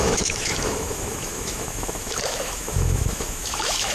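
Water slapping around a plastic kayak, with a couple of dull thumps, while a hooked fish is brought alongside. Near the end the fish thrashes and splashes at the surface next to the hull.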